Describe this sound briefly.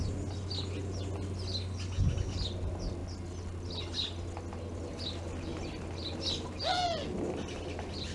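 Many small birds chirping in short, repeated calls, with wings fluttering as they fly in and out.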